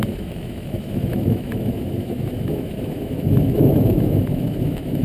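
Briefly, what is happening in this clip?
Thunder rumbling in long rolling waves.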